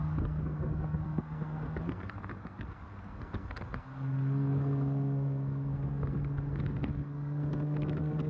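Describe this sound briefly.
Infiniti G37 sedan's V6 heard through an ISR single-exit exhaust with resonator and stock cats, from a car running alongside. A steady engine note while cruising.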